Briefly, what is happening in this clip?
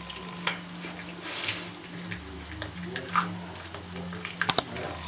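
Cat chewing and biting a raw chick: soft wet chewing broken by irregular small clicks and crunches.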